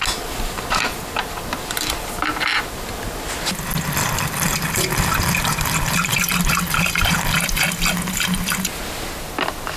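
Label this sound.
pouring liquid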